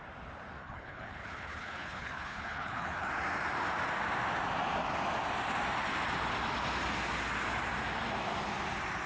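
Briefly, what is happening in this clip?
Boeing C-17 Globemaster III's four turbofan engines rushing as the jet passes low over the airfield.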